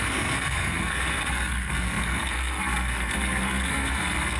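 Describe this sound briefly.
Street stock race car engine running hard, heard from inside the car, its pitch rising and falling over and over as the car accelerates and lifts around the oval.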